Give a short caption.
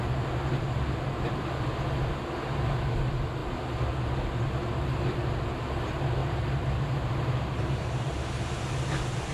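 Boat engine running steadily underway, a low drone with the rush of wind and wake over it.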